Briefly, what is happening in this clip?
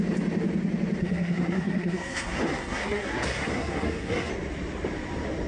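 Freight cars rolling slowly past on the next track, with wheel clatter and scattered knocks.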